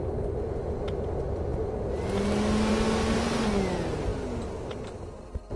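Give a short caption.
Car engine running steadily.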